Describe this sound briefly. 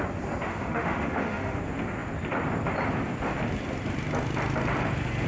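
A vehicle crossing a steel truss bridge's road deck: irregular clacks and knocks from the deck boards under the wheels over a steady rumble.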